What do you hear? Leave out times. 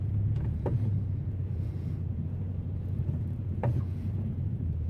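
Low, steady drone of engine and tyres heard from inside a car's cabin while driving on a snow-covered highway, with scattered light ticks.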